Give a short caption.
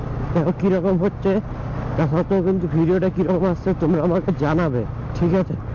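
A man talking over the steady drone of a Bajaj Pulsar NS200's single-cylinder engine, which is running at low road speed.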